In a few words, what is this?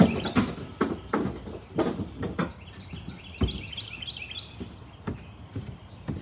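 wood knocks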